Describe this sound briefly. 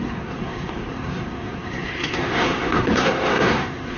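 Expanded-clay pebbles clattering in a plastic orchid pot as the substrate is worked and settled. A few scattered clicks.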